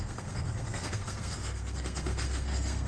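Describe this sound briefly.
Shaving brush being worked over the face to build shave soap lather: a faint, continuous scratchy rubbing made of many quick brush strokes.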